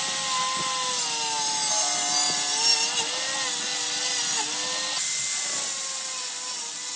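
Corded angle grinder running and cutting a slot into a plywood panel. Its steady high whine dips briefly in pitch a few times as the disc bites into the wood.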